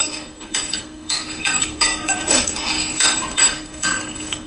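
Metal spoons clinking and scraping against bowls and plates while eating: a dozen or so light, irregular clinks over about four seconds, the loudest a little past two and a half seconds in.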